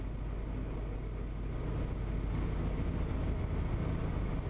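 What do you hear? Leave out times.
Cockpit noise of a light single-engine propeller aircraft at low power on approach and landing roll: steady engine and propeller drone mixed with airflow noise.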